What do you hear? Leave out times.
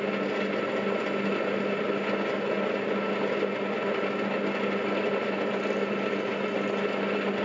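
Parkside PTBM 500 ES bench drill press running at a steady speed as its twist bit drills a test hole through a metal flat bar held in a vise: a constant motor hum and whine that keeps an even pitch.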